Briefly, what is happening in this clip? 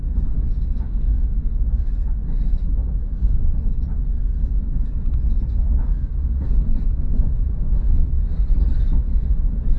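Passenger train running at speed, heard from inside the carriage: a steady low rumble of wheels on the track, with light scattered clicks through it.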